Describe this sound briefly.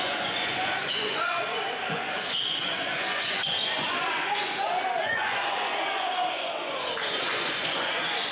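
Live basketball gym sound in a large hall: a ball bouncing on a hardwood court amid players' and spectators' indistinct voices.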